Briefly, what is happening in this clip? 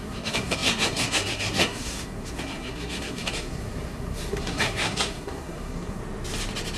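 Graphite pencil sketching on textured watercolour paper.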